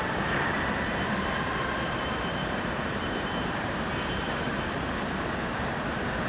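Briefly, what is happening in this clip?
Steady mechanical rumble with faint high whining tones above it.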